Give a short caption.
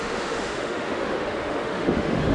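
Whitewater rushing and splashing around a kayak as it runs a rapid.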